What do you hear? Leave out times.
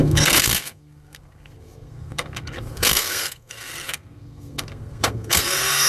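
Cordless power driver spinning in short bursts to back out a timing-chain tensioner bolt on a Ford 5.4L Triton V8, with sharp metal clicks.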